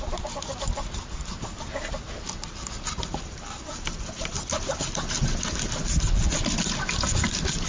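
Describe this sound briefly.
Fillet knife cutting into a bluegill on a plastic cutting board.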